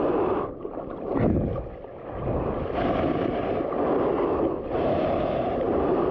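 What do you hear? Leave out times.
Seawater rushing and splashing against a surfboard-nose camera as the board moves through the ocean.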